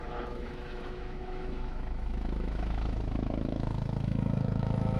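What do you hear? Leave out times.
Kawasaki OH-1 observation helicopter flying past.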